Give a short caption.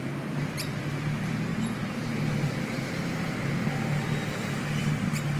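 Steady low engine hum of road traffic, with a few faint clicks over it.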